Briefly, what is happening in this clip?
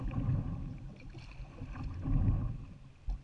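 Ocean Kayak Trident 13 sit-on-top kayak being paddled across calm sea, with water sloshing and splashing at the hull and some wind on the microphone.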